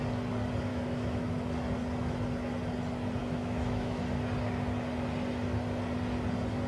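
Hydrophone recording of underwater sound: a steady hum and hiss with one constant low tone, and two faint clicks near the end.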